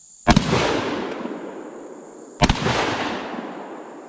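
Two 12-gauge shotgun shots fired with buckshot, about two seconds apart, the first about half a second in. Each report echoes and dies away over a second or more.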